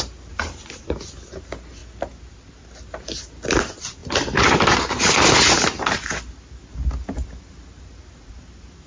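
Paper inner sleeve of a vinyl LP rustling as it is handled: a few light rustles and ticks, then a dense rustling for about two and a half seconds, the loudest part, as the record slides out of the sleeve.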